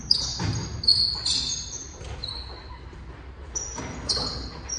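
Basketball sneakers squeaking on a hardwood gym floor as players cut and stop during a pickup game: many short, high squeaks in two flurries, one early and one near the end, with a quieter stretch between. A basketball bounces on the floor now and then.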